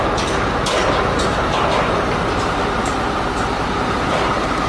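Truck-mounted crane's engine running steadily during a lift, with short sharp clicks and knocks at irregular moments.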